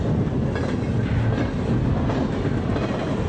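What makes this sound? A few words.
freight train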